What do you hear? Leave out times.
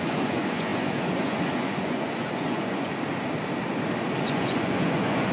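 Steady wash of ocean surf and seawater moving over a shallow rock pool.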